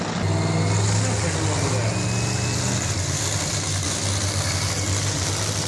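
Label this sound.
race car engine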